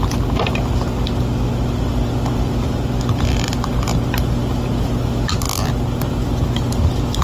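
Small plastic clicks and light handling rustles as fingers work the limbs of a small plastic doll figure, with one sharper click about five and a half seconds in, over a steady low hum.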